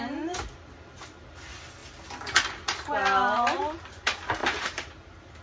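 A woman's short wordless voice sounds, twice: near the start and again about two and a half seconds in. Between them come sharp clicks and rustles of purses being handled in a cardboard box.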